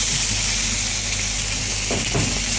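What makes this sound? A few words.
grilling fish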